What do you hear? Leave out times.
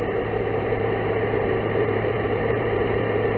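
Honda Gold Wing motorcycle engine running at a steady cruise.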